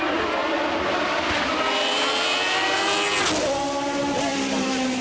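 Hill-climb race car accelerating hard toward the microphone, its engine note rising through the gears. It passes close about three and a half seconds in with a sudden rush of noise, then the note drops and carries on lower as the car pulls away.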